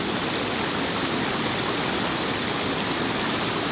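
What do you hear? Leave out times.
Steady rushing noise of water and wind as a small aluminium jon boat moves along a river, even throughout with no distinct strokes or tones.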